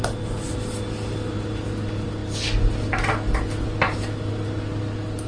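A few faint taps and paper rustles from placing a planner sticker with tweezers and pressing it onto the page, over a low steady hum.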